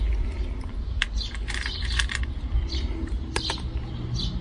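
A cat eating dry kibble from a stainless steel bowl: faint, irregular crunches and clicks a few times a second.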